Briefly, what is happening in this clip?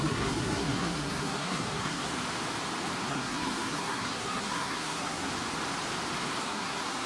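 Steady rain, an even hiss.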